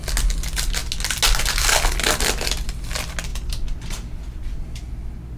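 Foil wrapper of a Topps WWE Undisputed trading-card pack crinkling and tearing as it is ripped open, loudest in the first half, then a few faint rustles as the cards are handled.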